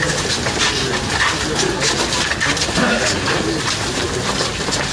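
Outdoor ambience of a group walking down a lane: many short ticks of shuffling footsteps on dirt and grit, with a bird cooing and faint voices.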